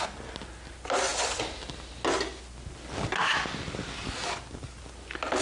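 Wide taping knife scraping excess joint compound off a plaster wall in about four separate strokes, pulling the final skim coat tight.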